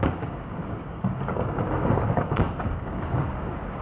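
Aerial firework shells bursting: several sharp bangs, the loudest about two and a half seconds in, over a steady low rumble of booms echoing.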